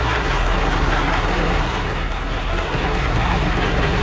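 Fishing boat's engine running steadily at low speed, with a slight dip in loudness about halfway through.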